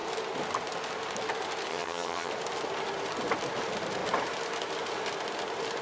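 Rain hitting a moving car's windshield and body, heard from inside the cabin over steady road noise and a faint steady hum, with a few light sharp ticks.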